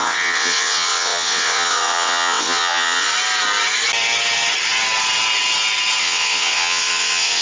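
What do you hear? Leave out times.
Corded jigsaw cutting along a curved outline in a thick wooden board.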